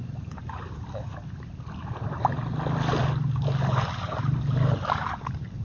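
Water sloshing and splashing around the legs of someone wading knee-deep through swamp water, loudest in the middle and ending about a second and a half before the end.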